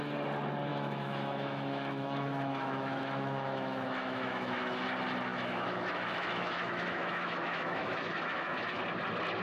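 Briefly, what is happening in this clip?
Aerobatic propeller plane's piston engine and propeller droning overhead, the pitch shifting up and down in steps as the power changes through the manoeuvres.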